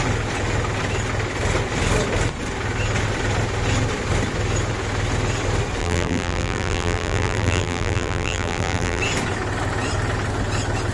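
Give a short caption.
Farm tractor's diesel engine running steadily as the tractor drives along at a slow, even pace.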